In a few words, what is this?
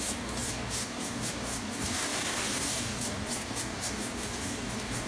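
brushing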